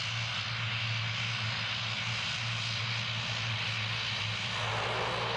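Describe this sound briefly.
ATR 42-320's two Pratt & Whitney PW121 turboprops running at taxi power as the aircraft rolls along.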